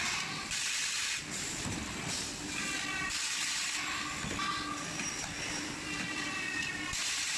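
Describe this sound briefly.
CNC automatic screw drilling and fastening machine at work on window profiles. Short hisses of compressed air come again and again from its pneumatic clamps and head, and motors whine up and down in pitch as the head drives and moves. A steady low hum runs underneath.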